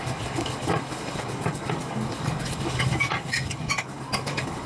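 Scattered light clicks and taps of a wooden rolling pin and hands working a thin sheet of dough on a silicone mat, busiest a little past halfway with a few brief clinks.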